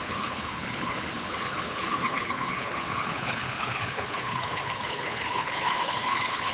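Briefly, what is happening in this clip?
Tyco HO scale Alco C-430 model locomotive's electric motor whining steadily, its pitch wavering slightly with speed, over the rattle of a long string of freight cars rolling on the track.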